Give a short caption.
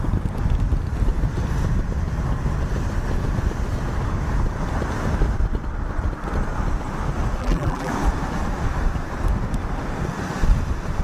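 Wind buffeting the microphone: a loud, gusting low rumble with an unsteady hiss above it.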